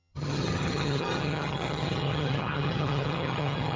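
Busy street traffic close by: vehicle engines running at low speed among a crowd, with one short vehicle horn toot about a second in. The sound cuts in after a brief silent gap at the start.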